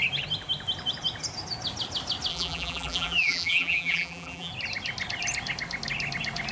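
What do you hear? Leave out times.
Songbirds singing: fast trills and runs of quick repeated chirps, several calls overlapping with hardly a pause.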